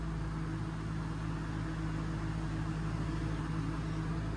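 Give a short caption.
Heavy truck's diesel engine running steadily at a constant speed during a crane lift.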